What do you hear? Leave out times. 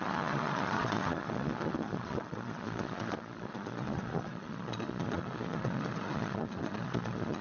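Miniature-railway coaches running along the track, a steady rumble with a quick, rhythmic clatter of small wheels over the rail joints.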